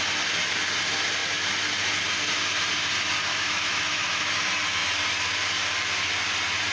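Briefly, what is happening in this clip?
Commercial reverse-osmosis water plant running.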